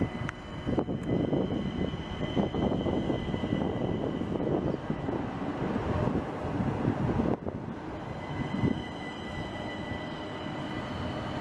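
Stadler Citylink tram-train rolling past close by: wheels rumbling on the rails with a steady high whine over them. The sound breaks off sharply about seven and a half seconds in, then the tram is heard again, quieter, as it comes round a curve.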